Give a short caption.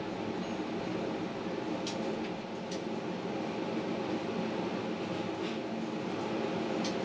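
Tram running along its track, heard from inside at the front: a steady rail rumble with a constant hum, and a few light clicks.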